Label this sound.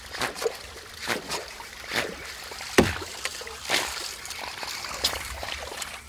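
fishing lure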